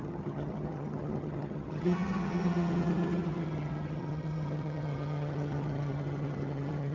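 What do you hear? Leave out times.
Steady rushing noise of a low-flying camera drone's propellers and the wind on its microphone.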